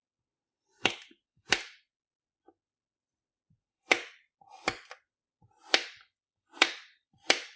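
A knife cutting down through a block of kinetic sand: seven sharp cuts, each with a brief tail. Two come close together, then after a pause five more come about one a second.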